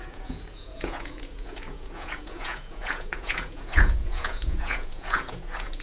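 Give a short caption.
A spoon stirring thick, sticky cornflour halwa in a pan with ghee: irregular scrapes and clicks against the pan with wet squelching of the paste.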